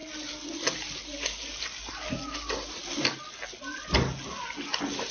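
Close, wet chewing and lip-smacking of a man eating a piece of meat, heard as a string of faint irregular clicks. The sound breaks off suddenly near the end.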